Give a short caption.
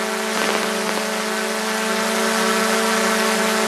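DJI Mavic 2 Pro's motors and propellers whining steadily in flight, heard close up from a camera mounted on the drone.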